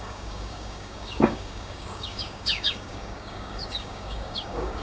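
Small birds chirping in short, high, downward-sliding notes, with one louder call falling in pitch about one and a half seconds in, over a faint low steady rumble.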